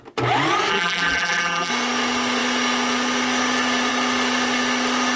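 A Cuisinart electric meat grinder is switched on with a click. Its motor spins up with a rising whine over about a second, then runs steadily while grinding chicken thighs.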